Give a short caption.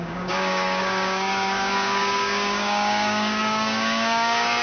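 Honda Civic EG6 SiR-II's stock N1-spec 1.6-litre DOHC VTEC four-cylinder heard from inside the race car's cabin, held at full throttle with the pitch climbing slowly for long stretches.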